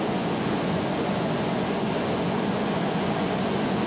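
Steady roar of a glassworks floor, from the glass furnace and the workshop's machinery, with a faint high whine running through it.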